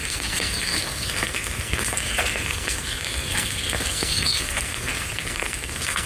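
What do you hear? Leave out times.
Scattered raindrops and drips pattering faintly on pond water and leaves, making many small ticks. Small birds chirp a few times.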